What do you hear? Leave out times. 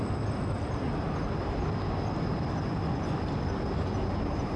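Steady low rumble of distant city traffic, with a thin, steady high-pitched tone over it.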